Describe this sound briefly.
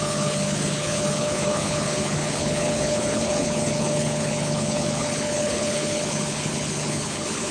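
Plastic strand pelletizing line running steadily: a continuous machine hiss with a constant low hum and a steady mid-pitched whine from the pellet cutter, vibrating pellet screen and cyclone blower.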